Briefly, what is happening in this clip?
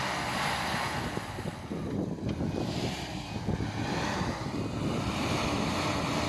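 Toyota Land Cruiser 80 series engine running steadily under load as the four-wheel drive works through deep snow, with wind buffeting the microphone.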